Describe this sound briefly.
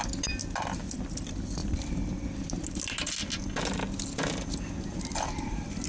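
Walnuts being shelled by hand, with irregular sharp clicks and clinks as the shells crack and the pieces drop onto a metal tray.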